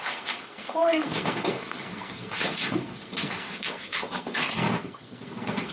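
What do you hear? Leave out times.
Dogs playing with toys on a wooden floor: scuffling, rustling and knocks, with a few short falling dog vocalisations.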